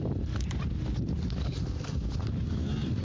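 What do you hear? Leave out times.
Dirt bike engine revving hard in repeated rising and falling surges.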